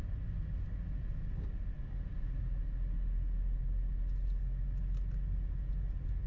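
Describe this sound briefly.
Car driving along a snowy road: a steady low rumble of engine and tyre noise.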